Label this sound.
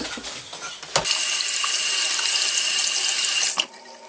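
hiss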